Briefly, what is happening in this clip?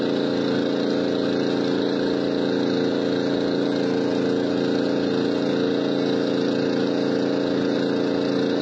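Hitachi mini excavator's diesel engine running steadily while its boom and bucket are worked by remote control.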